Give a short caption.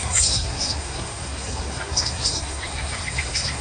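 Small birds chirping and calling again and again: short high chirps with a few lower trills, over a steady low background rumble.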